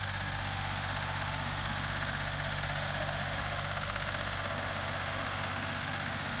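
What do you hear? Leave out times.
Case IH 1130 compact tractor's engine running steadily as the tractor is driven.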